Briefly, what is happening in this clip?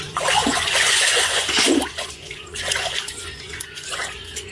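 Pond water sloshing and splashing as cut pieces of pomfret are swished around in a wicker basket to wash them.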